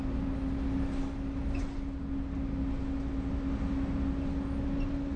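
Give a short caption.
A 2004 Gillig Advantage transit bus heard from inside the cabin while under way: the engine and drivetrain run with a steady whine over road rumble.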